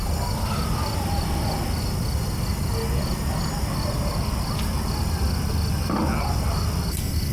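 Crickets chirping at night in a steady, evenly repeated rhythm over a low background rumble, with a brief rustling noise about five and a half seconds in.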